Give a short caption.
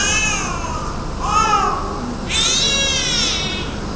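Newborn baby crying three short "owh" cries, each arching in pitch, the last the longest. This is the "owh" cry taken as the sign that the baby is sleepy.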